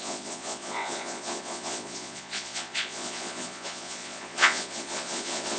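Resin being worked by hand into layered fabric on a kayak mould: rapid, repeated rubbing strokes, with one louder stroke about four and a half seconds in.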